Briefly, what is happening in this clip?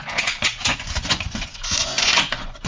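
Plastic packaging crackling and clicking in a dense run of quick snaps as small action-figure accessories are worked out of it.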